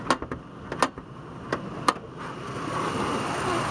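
Sharp clicks and knocks of an SUV's hood latch and safety catch being released and the hood lifted, about six in the first two seconds. A steady noise then builds toward the end.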